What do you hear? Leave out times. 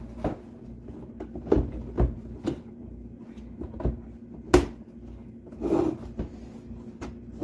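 Plastic parts of a three-tier cart knocking and clicking as the top piece is fitted onto the plastic support posts: a run of sharp knocks.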